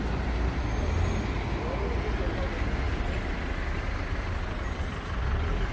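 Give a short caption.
Road traffic noise on a busy city street: vehicle engines running and passing as a low, continuous rumble.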